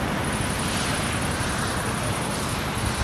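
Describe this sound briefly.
Outdoor evening ambience.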